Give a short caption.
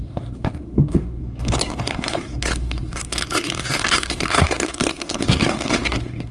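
Foil trading-card pack wrappers crinkling and rustling.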